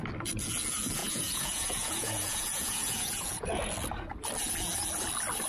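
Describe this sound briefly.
Fishing reel being cranked to bring in a hooked fish, with scattered mechanical clicks early on. Steady wind and water noise follows, broken by a few brief dropouts.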